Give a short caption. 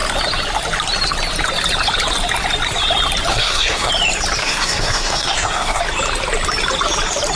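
Steady trickling of a stream, with occasional short bird chirps over it.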